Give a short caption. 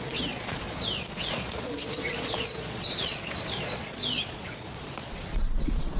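Outdoor nature ambience: a steady high insect chorus with birds calling, including many quick falling whistles and a few low calls.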